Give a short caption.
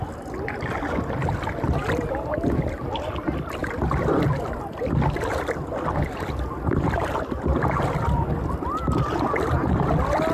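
Paddle strokes splashing and water lapping against an inflatable paddleboard, with wind on the microphone.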